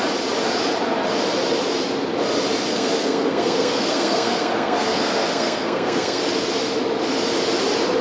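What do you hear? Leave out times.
Laser cutting machine cutting aluminium sheet.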